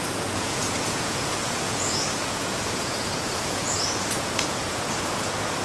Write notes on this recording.
dripping tree sounds in the quietude of Olema Valley near Point Reyes